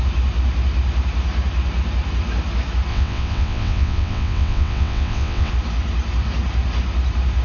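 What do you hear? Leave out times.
Pakistan Railways passenger coaches rolling slowly along the adjacent track with a steady low rumble from the running gear, with no letup.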